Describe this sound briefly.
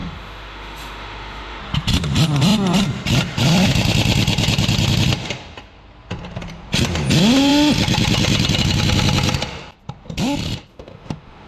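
An engine or machine running.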